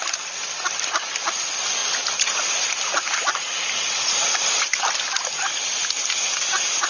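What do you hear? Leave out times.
Steady splashing and trickling of water, full of small clicks and drips.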